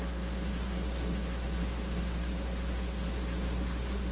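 Steady electrical mains hum with a faint hiss underneath, unchanging throughout.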